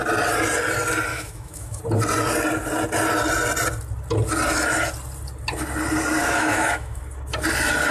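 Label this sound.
frost scraping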